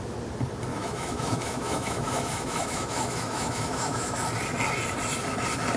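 800-grit diamond stones of a Wicked Edge sharpener rubbing along the 14C28N steel blade of a Kershaw Skyline in quick repeated strokes: the finishing passes at 800 grit. The sound is a light, steady scratchy rub, with a small tap near the end.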